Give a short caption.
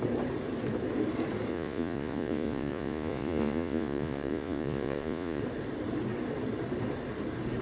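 Electric potter's wheel running steadily, with a trimming tool scraping the foot of a leather-hard clay bowl as it turns.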